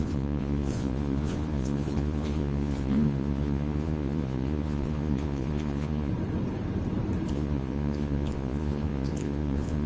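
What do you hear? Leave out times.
Steady low rumble of a car's running engine and air conditioning heard inside the cabin.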